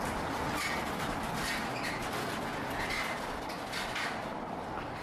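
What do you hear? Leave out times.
Street ambience: a steady hum of traffic that slowly gets quieter, with short irregular clicks and knocks scattered through it.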